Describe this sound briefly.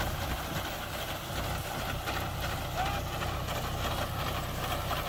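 Four-wheel-drive farm tractor's diesel engine running steadily.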